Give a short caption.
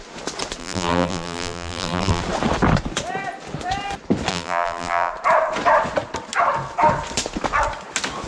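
Hooves of a ridden mule stepping through deadfall and brush in timber, with repeated sharp knocks and cracks among the footfalls.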